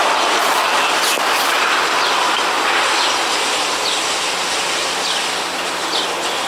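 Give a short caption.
A car passing on the road and fading away, over small birds chirping on and off.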